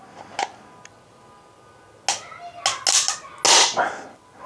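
Short sharp clicks and snaps of a 3D-printed plastic nozzle being flexed and squeezed by hand to test its friction-welded seam, the loudest about three and a half seconds in.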